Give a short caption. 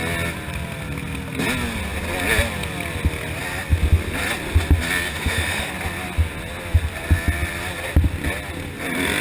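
Yamaha YZ250 single-cylinder two-stroke dirt bike engine ridden hard, its revs rising and falling over and over as the throttle is worked, with scattered sharp knocks.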